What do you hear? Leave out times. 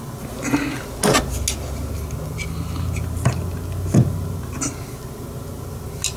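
Scattered small clicks and taps from handling a brass lighter filler valve and a small metal tool by hand, irregular and spaced out, over a low steady hum.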